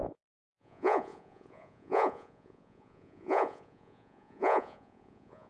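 Rottweiler barking: four single barks about a second apart.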